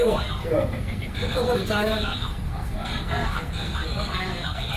崑崙公園, Shalun St., Banqiao Dist. - in the Park
Cicadas called, in the Park
Binaural recordings
Sony PCM D50 + Soundman OKM II